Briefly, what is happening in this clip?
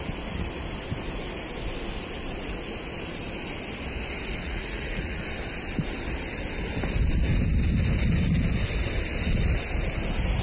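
Outdoor wind on the microphone: a steady hiss of open-air ambience.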